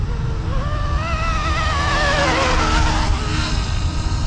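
A small RC helicopter's brushless direct-drive main motor and rotor whining in fast forward flight as it passes close. The wavering whine swells with a rotor rush to its loudest a little under three seconds in, then drops in pitch and fades as it moves away. Wind rumbles on the microphone underneath.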